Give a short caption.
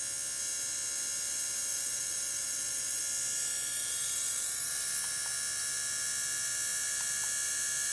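Steady electric whine and buzz, many high tones together over a low hum, from a small circulation pump and ultrasonic equipment running in a water tank.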